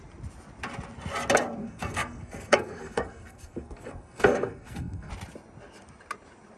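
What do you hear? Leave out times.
Irregular scrapes and rubs of a length of metal roof-edge trim being handled and marked on OSB roof sheathing.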